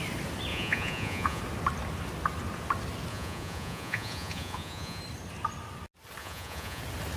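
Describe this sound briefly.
Small birds calling and singing in quick whistled notes over a steady outdoor rushing background.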